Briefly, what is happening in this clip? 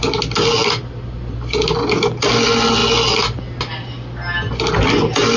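The rotary dial of a 1950s telephone being dialled: four runs of mechanical whirring and clicking as the dial spins back after each digit.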